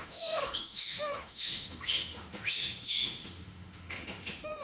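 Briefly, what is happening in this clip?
Baby macaques screeching over and over.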